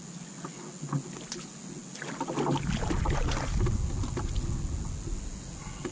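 Water splashing and light knocks as a hand goes into the river beside a small wooden boat, from about two and a half seconds in. Wind rumbles on the microphone at the same time.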